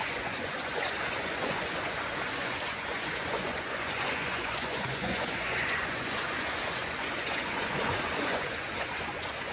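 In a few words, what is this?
sea waves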